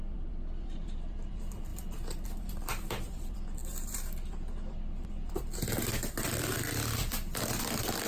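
Corrugated cardboard shipping box being torn open along its zip tear strip: two light knocks, then a ripping tear of cardboard lasting about two and a half seconds, with one last sharp rip near the end.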